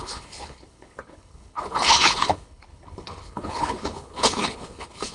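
Boglins cardboard toy box being handled and turned over, giving faint rustling and scraping against the hands. It is loudest about one and a half seconds in.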